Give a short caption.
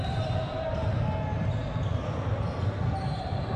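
Basketball dribbled on a hardwood gym floor, repeated bounces under a steady hubbub of voices from players and spectators, echoing in a large gymnasium.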